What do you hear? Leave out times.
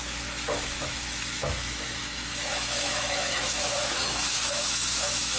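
Milk being added a little at a time to diced vegetables and a cooked flour roux in a hot cast-iron skillet, sizzling, with a wire whisk stirring and scraping against the pan.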